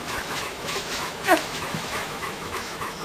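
Nine-day-old German shepherd puppies suckling at their mother, a run of many small wet clicks. One puppy gives a short squeak that falls in pitch about a second in.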